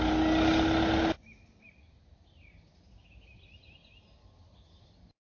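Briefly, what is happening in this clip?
A motor vehicle engine runs over steady noise.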